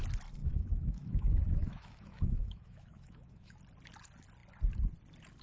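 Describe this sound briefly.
Small waves lapping and slapping against the hull of a drop-stitch inflatable kayak.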